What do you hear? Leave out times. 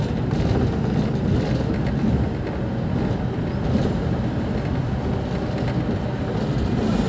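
Hong Kong double-decker electric tram running along street rails, a steady rumble and rattle of wheels on track.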